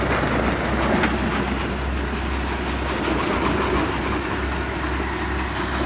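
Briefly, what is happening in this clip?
Tractor-driven wheat thresher running steadily, a constant low engine drone under the even rush of the machine as wheat bundles are fed into it.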